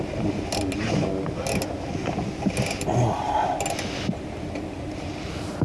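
Socket ratchet clicking in short runs about once a second as a bolt is backed out of a car's plastic engine undertray, with a sharper tick near the end.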